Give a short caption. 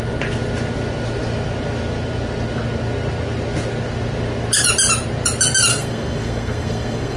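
Steady machine hum in a small room with scattered light taps from puppies moving about on a concrete floor.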